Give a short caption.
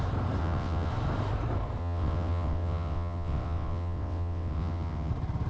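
Honda motorcycle engine running steadily while riding on the road, with road and wind noise.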